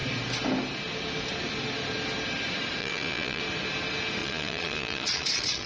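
Steady drone of PVC conduit pipe production machinery running, with a couple of steady tones through it. About four and a half seconds in comes a quick cluster of sharp knocks and rattles.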